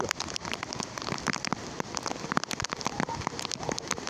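Heavy rain falling, a dense, irregular patter of close drops over a steady hiss.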